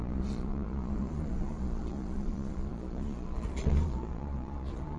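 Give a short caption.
ZiU-682G trolleybus riding, heard from inside the passenger cabin.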